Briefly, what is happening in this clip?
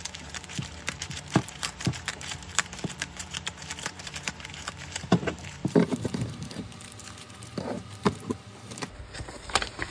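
Paper and plastic packaging handled by hand: printed paper and cellophane sleeves rustling and crinkling, with scattered soft taps as items are set into a cardboard box.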